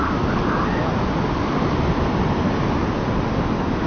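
Steady rush of surf and wind buffeting the microphone, with faint distant voices in the first second.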